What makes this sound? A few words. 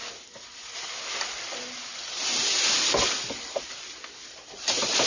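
thatch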